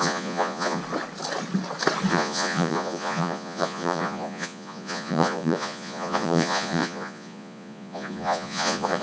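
Horse pawing at a muddy puddle with a front hoof, splashing and sloshing the water in repeated, irregular strikes, with a brief lull about eight seconds in.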